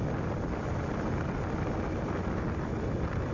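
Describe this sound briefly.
Riding along on a motorcycle: a steady rush of wind, engine and road noise.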